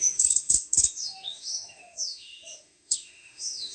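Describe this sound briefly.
Caged mantenan gunung songbird singing in bursts of rapid, high twittering phrases.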